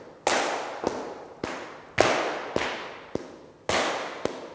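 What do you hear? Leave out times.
Palmas.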